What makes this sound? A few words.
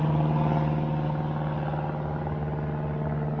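drone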